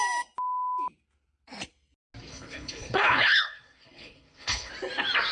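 People's voices and shouts in a scare prank, with a short, steady beep about half a second in and a louder burst of shouting around three seconds in.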